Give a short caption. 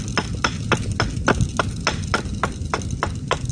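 A hand tool cutting into a wooden stick.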